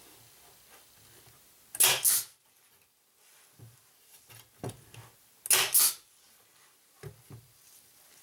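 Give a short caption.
Tools and clamps being handled on a work table: irregular clattering, clicks and knocks.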